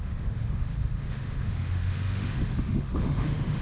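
Wind buffeting the camera microphone, a steady low rumble that swells slightly in a gust midway.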